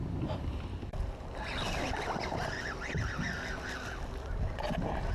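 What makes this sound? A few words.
fish splashing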